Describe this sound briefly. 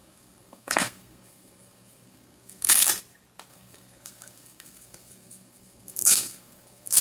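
Handling noises as a lithium-polymer battery pack is turned over and set into an electric longboard's plastic battery tray.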